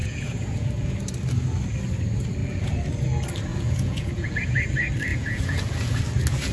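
A small bird calls a quick run of about eight short chirps a little past the middle, over a steady low outdoor rumble and faint scattered clicks.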